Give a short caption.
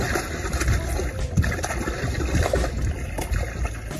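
Water poured from a large bucket into a hole in the ice, splashing and trickling into slush as hatchery trout are released.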